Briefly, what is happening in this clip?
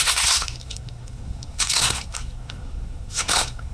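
Small plastic packets of a DIY candy kit crinkling and rustling as they are handled, in a run of short rustles early on and a few single ones later.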